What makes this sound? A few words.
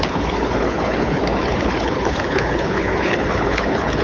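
model train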